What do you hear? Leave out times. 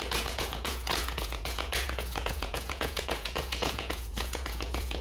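A deck of tarot and oracle cards being shuffled by hand: a run of quick, irregular light taps and flicks of card against card.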